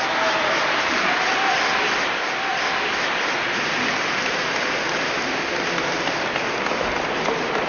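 Audience applauding, a dense and steady clapping that swells over the first second after the choir's final chord dies away.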